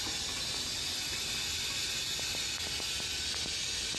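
Steady hiss of water running into a cast-iron Shanks cistern through its float valve as it refills, with a few faint ticks in the second half.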